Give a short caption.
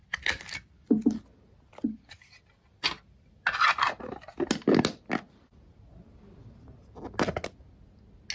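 Hands squishing and pulling thick pink slime: a string of sticky clicks and pops.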